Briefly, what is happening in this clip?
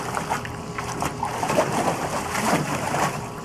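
Pit Bull mix puppy splashing and thrashing in a shallow plastic kiddie pool, water sloshing and splattering in irregular bursts.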